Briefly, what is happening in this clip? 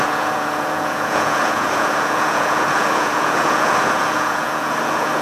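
Motorcycle engine running under way with wind rushing over the microphone.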